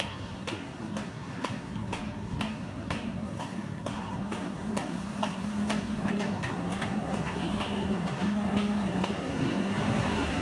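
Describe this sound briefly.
Battered bananas deep-frying in a wok of hot oil with a steady sizzle.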